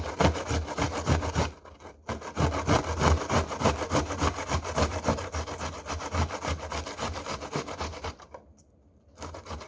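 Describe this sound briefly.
Red onion being grated on a stainless steel box grater.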